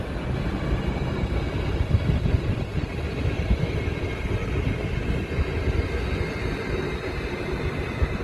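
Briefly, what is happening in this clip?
Train moving through a station.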